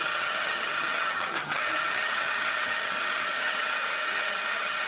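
Model steam locomotive's sound system blowing its whistle in long blasts: a steady held whistle that breaks off briefly under two seconds in, then sounds again almost to the end.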